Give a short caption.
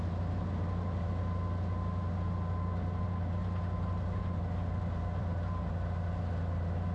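Oliver 1650 tractor engine running steadily under load while pulling a wheel rake through corn stalks.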